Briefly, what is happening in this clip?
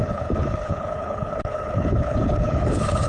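Electric wood lathe running with a steady hum while a hand-held turning chisel cuts the face of a spinning wooden disc, making a rough, rattling hiss as shavings come off. The cutting noise breaks off several times when the tool is eased off the wood, leaving only the motor hum.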